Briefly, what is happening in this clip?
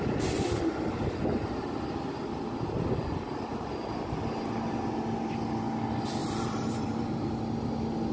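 R46 subway train standing at the platform, giving a steady hum from its onboard equipment.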